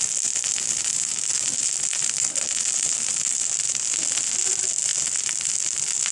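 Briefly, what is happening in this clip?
Small homemade cotton fire starters burning with open flames, giving a steady hiss and dense, fine crackling.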